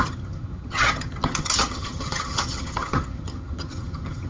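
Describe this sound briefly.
Cardboard card boxes and packaging being handled and rummaged in a plastic bin.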